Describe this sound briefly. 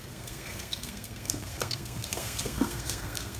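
Small dog eating pâté from a stainless-steel bowl: faint, scattered licking and chewing clicks over a steady low hum.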